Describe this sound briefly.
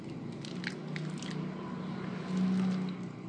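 Soaked, crumbled Lervia milk bar soap squeezed and kneaded by hand into thick lather: wet squishing and crunching with many sharp little crackles.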